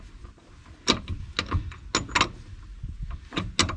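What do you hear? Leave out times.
Metal clicks and clanks of a long wheel wrench being fitted to and worked on a van's wheel nuts, coming in irregular strokes.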